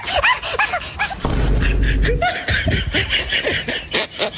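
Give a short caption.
A young man laughing in quick runs of short 'ha-ha' pulses.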